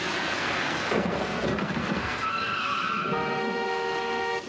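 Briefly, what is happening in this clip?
Heavy rain pouring on the street.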